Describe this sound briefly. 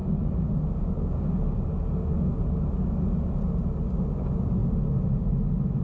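Car driving at steady speed, heard from inside the cabin: a constant low rumble of tyre road noise and engine.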